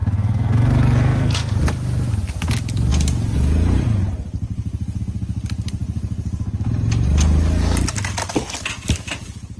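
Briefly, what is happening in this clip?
Yamaha Grizzly ATV's single-cylinder four-stroke engine running as the ATV is driven.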